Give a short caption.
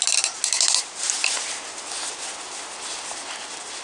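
Cloth rag rubbing over a small wet wire part of an old camp stove.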